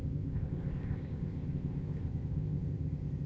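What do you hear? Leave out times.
Jeep Wrangler Rubicon 392's 6.4-litre HEMI V8, with an aftermarket exhaust, running at low revs while crawling over rock ledges.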